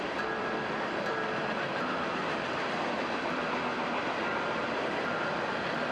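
Acoustic guitar being tuned: a few single notes held and let ring now and then, under a steady rushing background noise that is the loudest thing heard.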